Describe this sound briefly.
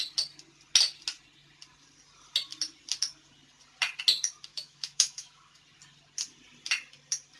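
Cooking oil heating in a flat pan (tawa) on a gas stove, crackling with many small sharp irregular pops as it gets hot, over a steady low hum.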